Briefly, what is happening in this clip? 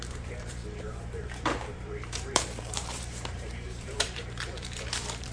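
Clear plastic wrapper of a trading-card pack being torn open and crumpled, crinkling in several bunches, with a few sharp ticks as the cards are handled. A steady low hum runs underneath.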